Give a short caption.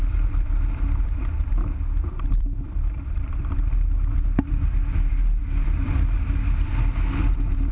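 Steady rush of flight wind buffeting the microphone of a camera mounted on the wing of a Wills Wing Falcon 3 hang glider in flight, mostly a deep rumble with a steady drone above it.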